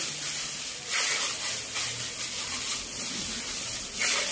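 Plastic-gloved hands squeezing and kneading cold cooked rice mixed with sugar and flour in a bowl: a soft rustle and squish of the plastic and rice, with two louder crinkles, about a second in and near the end.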